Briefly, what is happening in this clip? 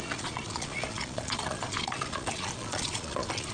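Golden retriever chewing chunks of coconut off a ceramic plate: faint, scattered clicks and crunches of teeth and plate, over a low steady hum.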